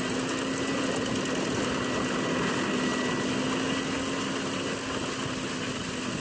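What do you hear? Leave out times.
Wood chipper running under load as it chews through logs: a dense, steady grinding and blowing noise over its engine drone. The engine note sags and climbs back several times as logs are pulled into the feed rollers.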